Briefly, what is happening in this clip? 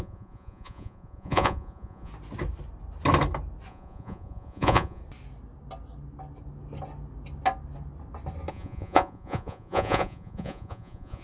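Irregular metallic clicks, clanks and knocks of parts being handled and fitted under a van floor: the gear-shifter linkage and its sheet-metal cover box being put back in place.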